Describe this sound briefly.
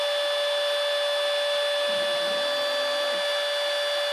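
Router spindle of a CNC mill running at a steady high whine while cutting florist foam, with a lower tone coming and going as the machine moves.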